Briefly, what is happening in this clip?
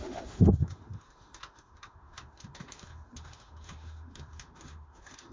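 Domestic pigeons cooing while pecking seed from a plastic feed trough, with a steady patter of small beak clicks.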